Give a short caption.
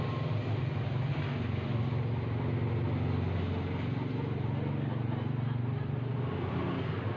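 A motor vehicle's engine running steadily.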